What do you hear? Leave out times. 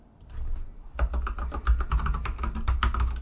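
Typing on a computer keyboard.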